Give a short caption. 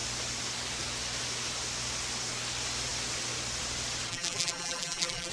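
Steady hiss with a low electrical hum underneath, the noise floor of an old live recording with no playing or talking.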